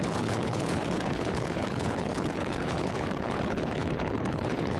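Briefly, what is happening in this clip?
Steady rush of wind buffeting the microphone at speed, mixed with the rumble of skateboard wheels rolling down asphalt.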